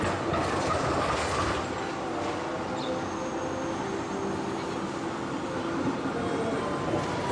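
Z3-class tram passing close by on street track, its steel wheels rumbling and clattering over the rails, with a steady whine from the running gear.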